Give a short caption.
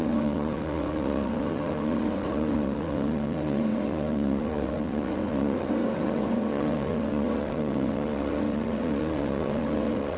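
The Douglas DC-3 Dakota's two radial piston engines droning steadily under power, heard from inside the flight deck. The sound is a loud, even drone made of several steady tones.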